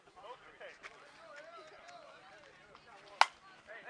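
A single sharp crack of a softball bat hitting a slowpitch softball, about three and a half seconds in, over faint voices in the background.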